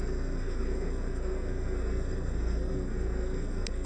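A fishing boat's engine running steadily: a low rumble with a steady hum over it. There is a short click near the end.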